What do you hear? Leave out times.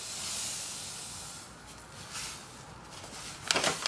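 Plastic bag of granulated sugar crinkling and crackling as it is handled.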